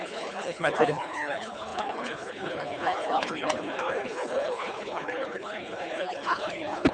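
Indistinct chatter of several people talking at once, with a single sharp knock near the end.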